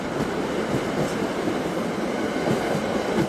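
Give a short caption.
An NJ Transit ALP-45DP locomotive runs close by on diesel power, its engine running steadily as it pulls out with its train rumbling past.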